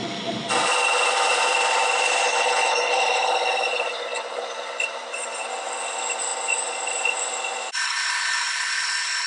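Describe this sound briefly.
Band saw cutting through a plywood jig blank, the blade rasping through the wood over the running machine.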